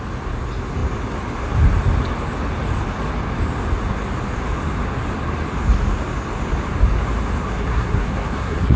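Electric hand mixer running steadily, its beaters whisking egg whites and sugar in a plastic bowl, with a few low thumps.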